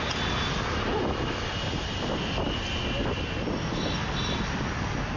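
Wind rumbling on the microphone of a moving rider, over steady road traffic noise, with faint thin high-pitched tones partway through.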